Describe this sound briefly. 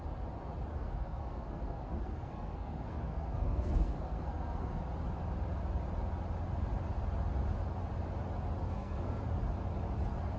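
Wind and road noise inside the cabin of a 2024 Ford Bronco hardtop cruising at about 50 mph: a steady low rumble.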